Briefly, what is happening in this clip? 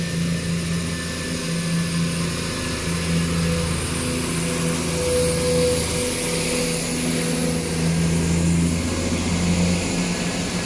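Diesel underfloor engines of a Class 170 Turbostar multiple unit idle quietly.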